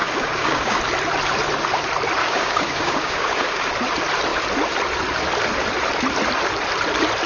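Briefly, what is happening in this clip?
Shallow stream water flowing and rippling steadily.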